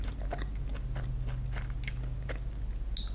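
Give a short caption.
Close-up chewing of a tortilla chip: soft, irregular crunches and mouth clicks.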